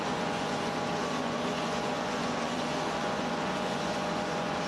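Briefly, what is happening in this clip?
Auger piling rig running steadily as it bores a pile, its engine and auger drive making a continuous mechanical drone with steady tones.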